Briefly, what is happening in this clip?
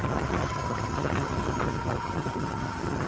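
Sur-Ron electric dirt bike under way.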